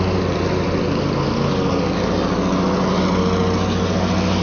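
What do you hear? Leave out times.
A small engine running steadily at one constant speed, with the scrape of a metal landscape rake through loose crushed-stone base.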